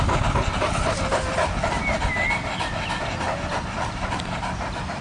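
Whippet panting hard with its mouth open, in quick, even breaths, out of breath after a long run.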